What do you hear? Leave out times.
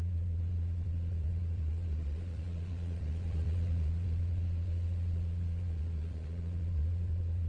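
Engine running at a steady pace.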